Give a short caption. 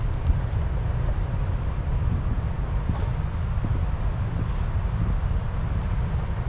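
Shar Pei dog giving a few short, sharp barks.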